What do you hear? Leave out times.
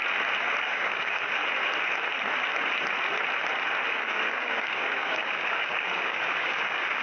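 Audience applauding steadily, a long unbroken round of clapping.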